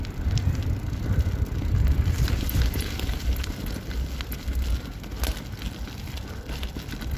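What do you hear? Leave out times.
Wheels rolling over loose gravel and rubble, crackling and crunching over a low, uneven rumble.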